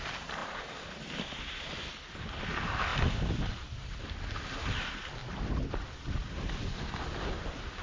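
Skis hissing and scraping over snow, swelling in surges every couple of seconds as the skier turns, under the rumble of wind buffeting the microphone at speed.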